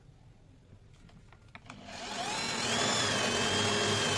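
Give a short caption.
Electric hand drill with a Forstner bit boring holes into a wooden block: a motor whine whose pitch wavers as the bit bites into the wood.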